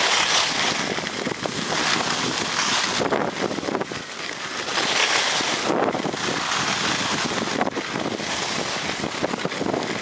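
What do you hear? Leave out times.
Wind rushing over the microphone together with the hiss and scrape of skis running on groomed snow during a fast downhill run, swelling and easing with the turns.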